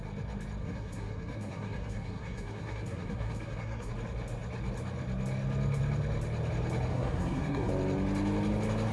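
Car engine revving under throttle in third gear, its pitch climbing steadily and growing louder over the second half toward about 5,000 rpm. The car hardly moves: the rear-wheel centrifugal clutches are loaded against the engaged handbrake. A light regular ticking runs under it about twice a second.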